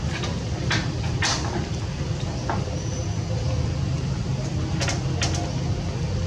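A few sharp, short knocks and scrapes, the loudest about a second in, over a steady low hum.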